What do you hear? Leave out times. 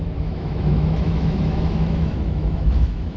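Scania L94UB bus heard from inside the saloon while driving: the rear-mounted diesel engine runs steadily, its note rising and falling, with rattles and knocks from the bodywork and fittings.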